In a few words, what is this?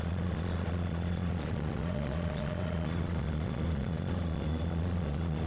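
warning siren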